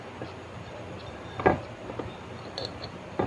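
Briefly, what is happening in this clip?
Table-side eating noises: a utensil and hands knocking and clicking against a ceramic plate and bowl, about half a dozen short, sharp, irregularly spaced knocks.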